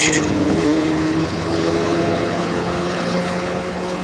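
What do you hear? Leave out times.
A motor vehicle passing on the road and moving away: a steady engine hum that slowly grows quieter.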